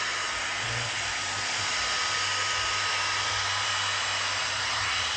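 RUPES electric heat gun running steadily, a constant rush of blown air with a thin motor whine, warming up before heating the dented panel for paintless dent repair.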